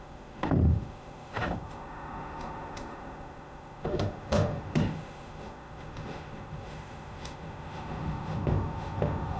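Knocks and clicks of a tool and metal parts against a dryer's metal back panel and terminal block as a power-cord wire is fastened. The loudest knock comes about half a second in, with a few lighter ones near the middle, over a steady background hiss.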